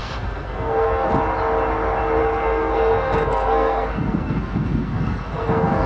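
Horn of an approaching BNSF SD70ACe diesel locomotive sounding two long blasts. The first starts about half a second in and lasts about three seconds. The second starts about five and a half seconds in and is still sounding at the end. A steady low rumble of the train lies under it.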